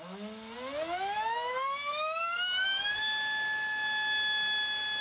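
Black Mantis 2847 3900kv inrunner brushless motor spinning a Gemfan 4045 prop on a 4-cell battery, throttled up from a standstill: a loud whine that rises in pitch for about three seconds, then holds steady at full throttle.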